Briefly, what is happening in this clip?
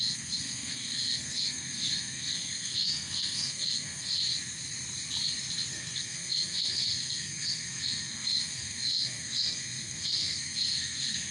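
Night insects.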